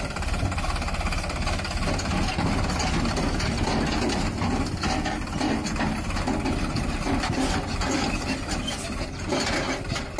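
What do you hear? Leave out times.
Sonalika DI 47 RX tractor's three-cylinder diesel engine running steadily while the tipping trolley is raised to dump its load.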